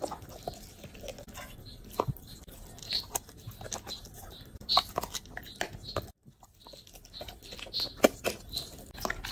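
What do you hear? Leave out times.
A dog chewing and crunching roasted poultry with bone.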